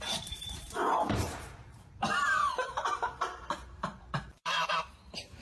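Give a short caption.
Domestic goose honking in short, harsh calls.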